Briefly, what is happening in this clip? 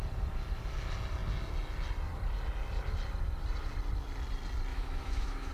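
Engine of a large-scale radio-controlled model biplane (Moki 250 cc) running steadily in flight.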